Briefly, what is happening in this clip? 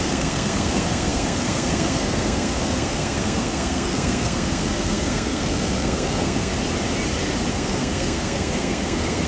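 Loud, steady roar of a large waterfall, heard from its brink right beside the plunging water.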